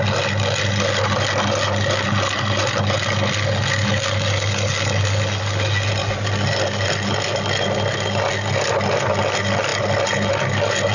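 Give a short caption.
Large flywheel-driven meat grinder running steadily with a constant low hum, its auger crushing Oreo cookies with a dense rattling crunch.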